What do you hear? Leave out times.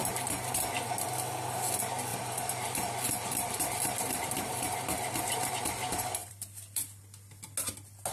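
Electric stick blender running in a glass jug, blending scoops of ice cream into a frothy drink, with a few brief pauses.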